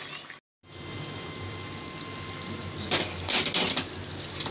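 Chicken karahi simmering in the pan with a low steady hiss, and two sharp clinks of cookware a little past the middle. The sound cuts out completely for a moment just before half a second in.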